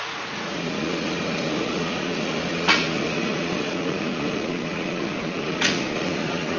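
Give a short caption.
Gas forge burner rushing steadily while a few sharp metal clinks ring out, steel tongs knocking against the steel stock and bench.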